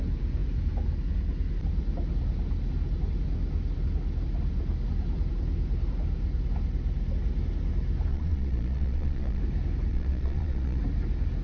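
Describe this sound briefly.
A motor cruiser's engine running steadily while the boat is under way: an even, low rumble.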